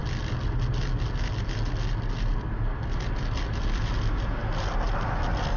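Steady road and tyre rumble inside a car cruising on a highway, recorded by its dashcam, with many light clicks and crackles throughout and a single sharp tick about five and a half seconds in.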